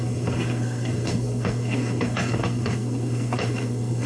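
Small screwdriver and needle-nose pliers ticking against a tiny screw and nut as the nut is snugged down: a few light, irregular clicks over a steady low hum.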